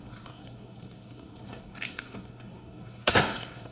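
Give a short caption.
Close-up eating of crispy lemon pepper chicken wings: chewing with crunchy bites.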